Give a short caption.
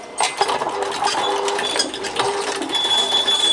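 Roller chain and sprocket drive of a kinetic art machine running: a continuous clicking rattle of chain links over the teeth, over a steady mechanical tone.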